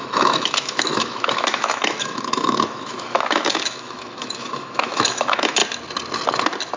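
Ice cubes and glassware clinking and clattering while a glass of iced tea is fixed: a busy run of irregular sharp clicks and knocks.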